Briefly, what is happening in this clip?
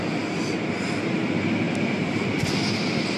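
Automatic car wash running: a steady rumble of spinning cloth brushes, machinery and water spray.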